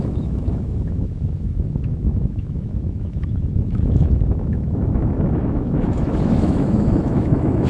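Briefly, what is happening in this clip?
Wind buffeting the microphone on open water: a steady low rumble, broken several times by short bursts of hiss.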